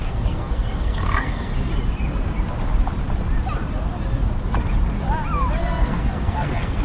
Human and bird families meet and call and response: ducks, swans, Moorhens, herons, men, women, children. Record with Shure VP 88 and Tascam DR-40. For World Listening Day 2020.
Hauts-de-France, France métropolitaine, France, 18 July 2020